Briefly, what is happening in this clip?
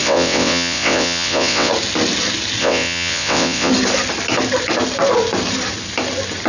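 Shallots, ginger, garlic and chili frying in butter in a nonstick wok, a steady sizzle.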